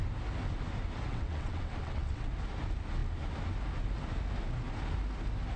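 Steady low rumble of a passenger train running along the track, heard from inside a Skyline dome car.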